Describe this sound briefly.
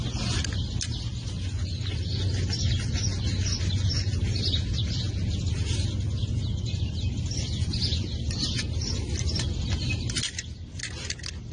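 Birds chirping in quick, repeated calls throughout, over a steady low hum.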